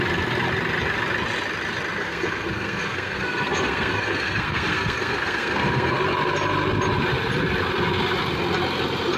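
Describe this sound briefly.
JCB backhoe loader's diesel engine running while it works its front loader bucket.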